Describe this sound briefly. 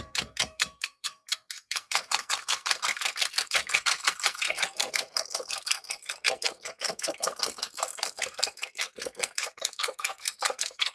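Metal spring whisk beating eggs and sugar in a ceramic bowl.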